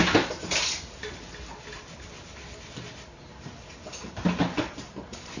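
Toy poodles' claws clicking and pattering on a hard laminate floor as they run, with a few light knocks. The clicks come in a burst at the start and again in the last second and a half, and the middle is quieter.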